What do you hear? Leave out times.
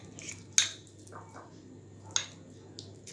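Steel spoon clinking and scraping against the bowls while scooping thick, soft khichuri from one bowl into another: several sharp clinks scattered through, between quieter scrapes.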